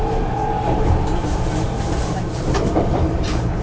keisei main line, Chiba Prefecture, Japan - skyliner, 9'08''
skyliner, express train, from narita airport to ueno station, train passes different space conditions